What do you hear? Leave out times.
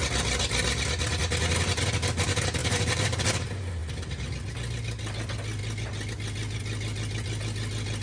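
1939 Ford truck's flathead V8 running, its revs rising and falling at times as the truck is worked in gear against a rear brake drum that is locked solid, so it won't move under its own power.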